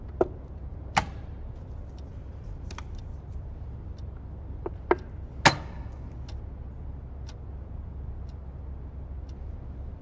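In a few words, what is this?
chess clock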